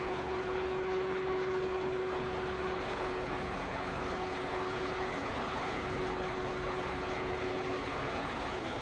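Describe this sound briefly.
A large engine running steadily and loudly, with a strong steady hum over a rushing noise.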